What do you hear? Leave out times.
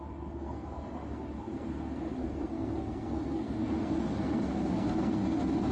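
A TransPennine Express multiple-unit train runs in along the platform.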